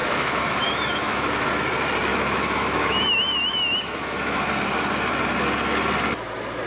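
Tractor engines running, with a short warbling high whistle about three and a half seconds in; the sound drops and changes abruptly near the end.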